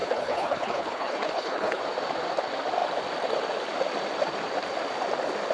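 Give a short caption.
Forest stream running over rocks: a steady rushing of water.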